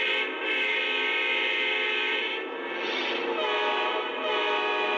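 Lionel Amtrak Acela model's onboard sound system sounding one of its five selectable train horns: a series of loud chord-like horn blasts with brief breaks between them, the last held steady.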